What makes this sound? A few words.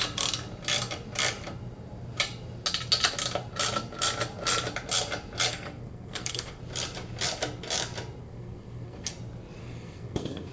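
ratchet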